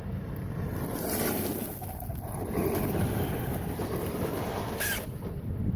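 Traxxas Rustler 4x4 RC truck driving close past, its electric motor whining and its tyres hissing over loose gravel, from about half a second in until about four and a half seconds in, over a steady rumble of wind on the microphone.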